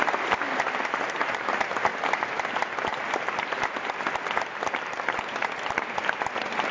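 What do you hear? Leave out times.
Audience applauding a choir in a large concert hall.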